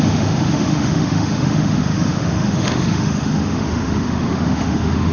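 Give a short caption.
Steady outdoor background noise: a continuous low rumble with hiss, with a few faint short high-pitched chirps scattered through it.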